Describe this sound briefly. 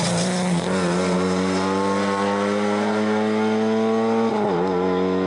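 Lada 2107 Group A rally car's four-cylinder engine at full throttle, its pitch climbing as it revs out and dropping suddenly at each upshift, with a stretch where the revs fall away before it pulls hard again.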